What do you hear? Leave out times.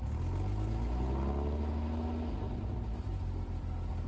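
Cold start of a 1960 Maserati 3500 GT's 3.5-litre twin-plug inline six with triple Weber carburettors, heard at the exhaust.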